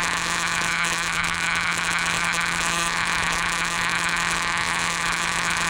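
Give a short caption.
Electric motor and spinning propeller of a Flyzone Cessna 182 RC model plane in flight, a steady hum with a higher whine that rises and falls slightly now and then, heard from a camera on the plane with air rushing past.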